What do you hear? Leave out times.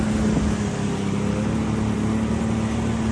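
Jet ski engine running steadily, a constant drone that holds nearly the same pitch throughout, over a wash of water and wind noise.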